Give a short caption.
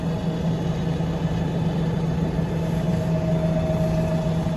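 Fendt 512 tractor engine idling with a steady, even hum.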